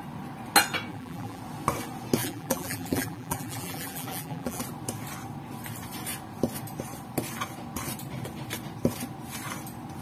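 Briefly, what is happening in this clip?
Hand mixing flour and liquid in a stainless steel bowl: light, irregular clicks and taps of fingers and the bowl against the metal.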